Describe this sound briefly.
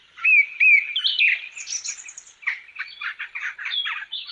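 Songbirds chirping and singing: quick chirps and trills in runs, broken by short pauses.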